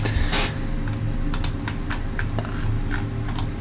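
Scattered light clicks from a computer keyboard and mouse while a chart is being worked on, irregular and a few at a time. A faint steady low hum runs underneath.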